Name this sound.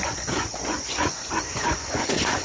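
footsteps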